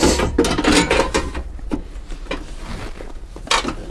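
Hard plastic battery retainer tray being handled and pushed into place on a van's seat base, giving a string of irregular knocks, clatters and scrapes.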